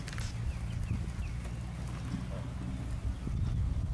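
A horse's hooves moving in a sand arena, with a steady low rumble underneath. Soft hoof thuds grow stronger near the end.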